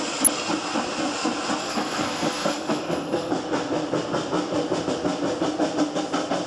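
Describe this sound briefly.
GWR steam railmotor No. 93, a passenger carriage with its own small steam engine, running along the line: a steady rumble and clatter of wheels on rail, with steam hissing. The sound changes abruptly a few times, between riding inside the carriage and hearing it pass from the lineside.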